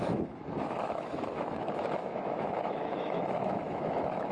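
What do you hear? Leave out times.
Cruiser skateboard's wheels rolling down a rough, patched asphalt road: a steady, loud rumble.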